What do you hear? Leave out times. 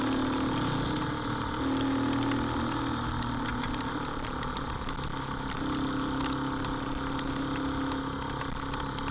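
Motorcycle engine running while riding along a wet road, its note stepping up and down with throttle and speed, under a steady rush of wind and road noise on the camera microphone, with scattered sharp clicks.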